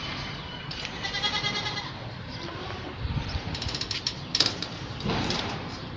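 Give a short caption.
Goats bleating.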